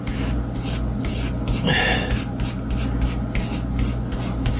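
Damp cloth rag rubbing over an embossed plastic glass-block sheet, wiping wet paint off its raised faces: faint, scratchy strokes. A brief louder sound about two seconds in.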